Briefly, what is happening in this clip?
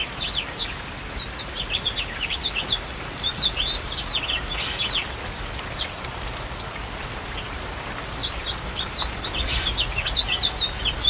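Steady rain falling, with now and then a single louder drip.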